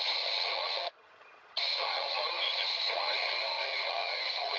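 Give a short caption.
Railroad radio voice traffic heard through a scanner speaker, thin and band-limited.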